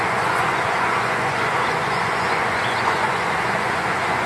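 Steady outdoor background rushing noise, even and unchanging throughout.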